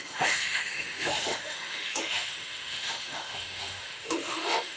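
Spatula stirring and scraping chicken and fried potatoes round a metal kadai, with short scraping strokes and knocks against the pan over a steady sizzle. The masala has been dry-fried (kosha) for about 20 minutes, until the oil separates at the sides.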